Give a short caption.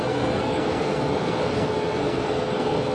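Nonwoven needle-punching production line running: a steady, loud machine din with a constant hum.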